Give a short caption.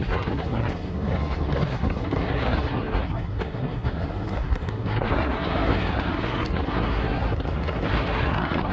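Loud, steady wind buffeting on the microphone of a camera riding on a moving motorcycle, with the motorcycle's running and road noise underneath.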